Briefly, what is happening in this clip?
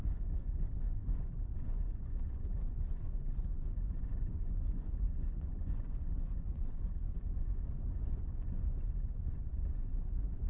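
Car on the move: a steady low rumble of road and engine noise.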